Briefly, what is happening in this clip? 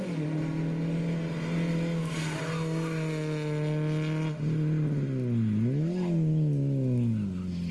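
Renault Clio rally car's engine revving hard, rising and falling in pitch with each gear change and lift-off as it is driven flat out through tight corners.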